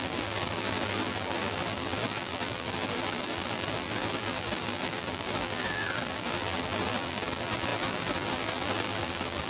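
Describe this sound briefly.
Heavy rain falling steadily, with water streaming off a roof edge.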